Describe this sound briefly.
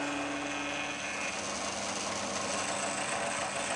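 Mill-drill running, its spinning cutter milling the side of a metal workpiece.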